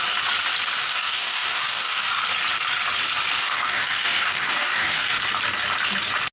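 Hot cooking oil sizzling steadily in a frying pan, an even hiss that cuts off abruptly near the end.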